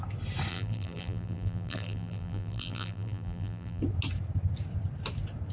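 A metal fork clinks a few times against a bowl while stirring and lifting instant noodles, with faint chewing and slurping sounds of eating.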